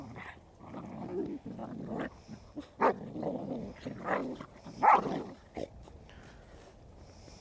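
Dogs play-wrestling, growling in short irregular bursts, with one louder bark a little over four and a half seconds in; the growling dies away for the last two seconds.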